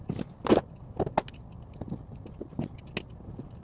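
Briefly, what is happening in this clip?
Hands working with tools, wires and small plastic parts on a workbench: irregular clicks, clacks and scrapes over a low steady background hum.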